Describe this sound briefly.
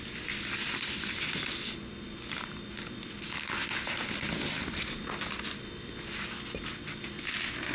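Newspaper pages rustling and crinkling as the sheets are handled and turned.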